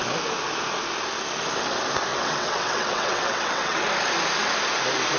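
The tiny 1.35 cc homemade four-stroke spark-ignition engine of a gauge 1 model SNCF Y9200 diesel shunter, running steadily as the locomotive laps the track.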